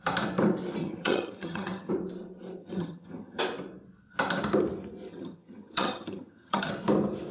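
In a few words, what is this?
saw tooth setter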